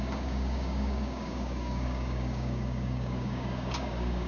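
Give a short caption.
JCB 15C-1 mini excavator's diesel engine running steadily while the boom, arm and bucket are worked and the machine swings, with a low hum that comes and goes as the hydraulics take load.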